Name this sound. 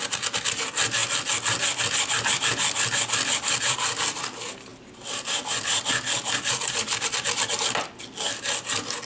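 toothbrush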